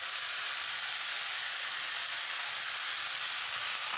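Chopped tomatoes and vegetables sizzling steadily as they fry in oil in a steel pan, with one light tap near the end.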